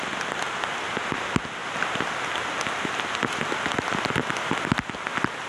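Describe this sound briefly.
Heavy rain falling steadily, with many individual drops striking hard close to the microphone.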